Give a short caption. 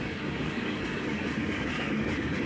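A heavy vehicle's steady low rumble that grows louder.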